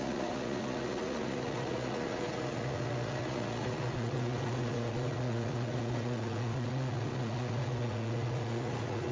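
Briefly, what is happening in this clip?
Grasshopper zero-turn riding mower running steadily while mowing, its engine holding a constant pitch.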